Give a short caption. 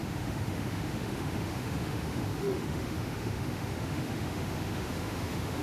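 Cold lahar: a mudflow of thick, muddy water carrying stones, rushing steadily down the river channel.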